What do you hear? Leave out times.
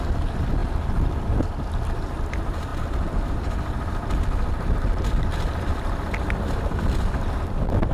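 Wind buffeting the action camera's microphone: a loud, steady low rumble.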